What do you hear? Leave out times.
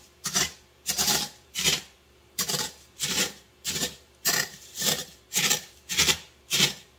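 Cornflakes being crushed on a ceramic plate under the bottom of a heavy glass cup.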